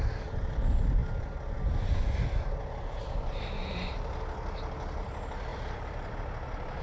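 Heavy truck's engine running, a steady low rumble with a faint constant hum.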